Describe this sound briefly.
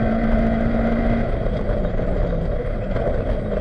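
Honda Civic rally car's engine heard from inside the cockpit, running hard under load over loud road and tyre noise.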